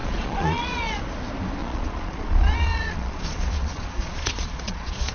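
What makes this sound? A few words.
cat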